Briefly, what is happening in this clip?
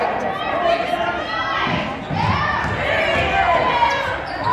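A basketball bouncing on a hardwood gym floor, with crowd chatter and shouting filling a large school gymnasium.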